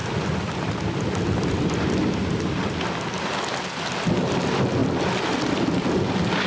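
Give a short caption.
Heavy rain from a severe thunderstorm pouring steadily.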